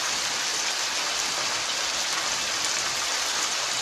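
Chicken pieces frying in hot oil in a frying pan: a steady, even sizzle.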